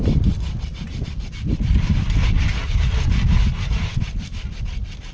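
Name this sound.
hand saw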